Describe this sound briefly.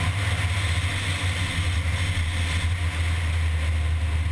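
Mini's engine running under steady driving load, with tyre and wind noise, heard from a camera mounted on the bonnet.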